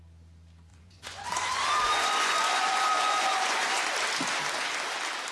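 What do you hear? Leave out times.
The last low notes of the band's final chord die away.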